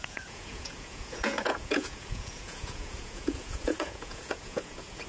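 Scattered sharp clicks and knocks of vegetable cutting and utensil handling: three quick taps at the start, a short cluster one and a half seconds in, and the loudest knock about four seconds in.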